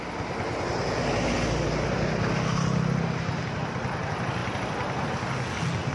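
A motor vehicle's engine running with road and wind noise, getting louder to a peak about two and a half seconds in, with wind buffeting the microphone.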